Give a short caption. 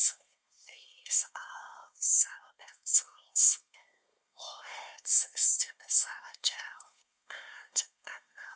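A woman whispering close to the microphone, with sharp, hissing s-sounds: whispered speech only.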